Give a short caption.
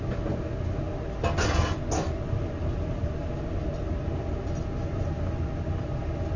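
Steady hum of food-trailer kitchen equipment running, with a few brief knocks and clatters.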